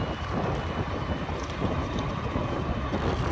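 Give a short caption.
Wind buffeting the microphone and road rumble while riding an electric gravel bike on pavement, with a few faint clicks. The bike's motor is quiet enough not to be heard.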